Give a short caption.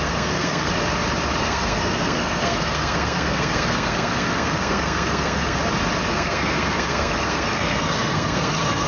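Fire engines running steadily, their engines and pumps feeding the hoses, under a constant hiss of water jets; indistinct voices mix in.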